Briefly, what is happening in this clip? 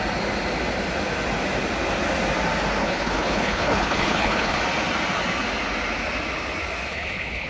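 Croatian Railways low-floor electric multiple unit accelerating past, its traction motors giving a whine that climbs steadily in pitch.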